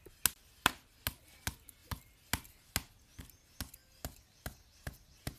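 A wooden paddle beating the wall of an unfired clay pot against a support held inside it, in a steady rhythm of sharp slaps, about two and a half a second.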